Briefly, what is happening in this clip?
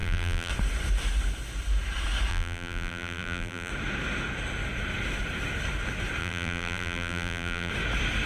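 Snowboard sliding down packed snow with a steady rushing scrape, and wind buffeting the camera microphone in several louder low gusts.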